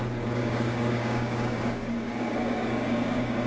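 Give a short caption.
DEVE hydraulic elevator running: a steady low hum from the drive as the car travels.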